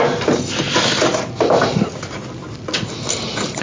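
Handling noises from a diesel space heater's plastic controller housing and its wiring being worked back into place: a scatter of small clicks, taps and rustles.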